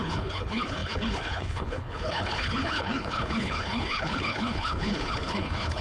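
Fishing reel being cranked steadily to reel in a hooked fish on a bent rod, a continuous rattling full of small clicks.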